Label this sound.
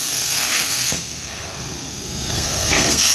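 plasma cutter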